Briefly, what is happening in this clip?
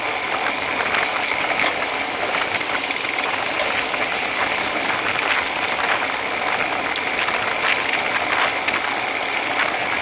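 A road bike riding at speed, heard through a bike-mounted Cycliq camera.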